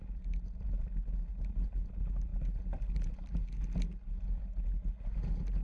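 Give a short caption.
Mountain bike descending a snowy trail, heard through an action camera's microphone: a loud, steady rumble of wind buffeting and tyre and trail noise, with scattered clicks and rattles.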